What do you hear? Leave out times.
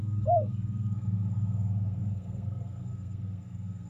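Spotted dove cooing.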